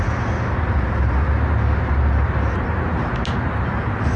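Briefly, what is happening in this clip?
Motor oil pouring from a bottle through a plastic funnel into an engine's oil filler, a steady pour with no gurgling rhythm.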